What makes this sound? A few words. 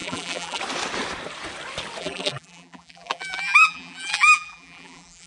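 duck call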